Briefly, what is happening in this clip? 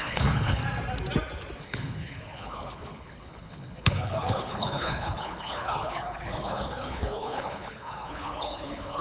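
Basketball game in a large indoor hall: a basketball bouncing on the wooden court, with players' shouts and chatter and several sharp knocks, the loudest a little past the three-quarter mark.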